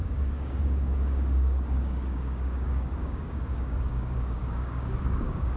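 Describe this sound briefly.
Low, steady rumble of road traffic, with an engine-like hum underneath.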